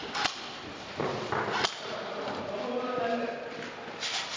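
Scattered sharp knocks and a short scrape, then a quick run of clacks near the end: an airsoft rifle firing a short burst. A man's voice speaks faintly in the middle.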